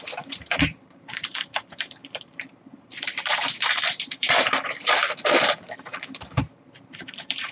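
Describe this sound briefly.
Plastic wrappers of 2016 Bowman's Best trading-card packs crinkling and tearing as the packs are ripped open and the cards pulled out. The crackling comes in repeated bunches with short pauses between them.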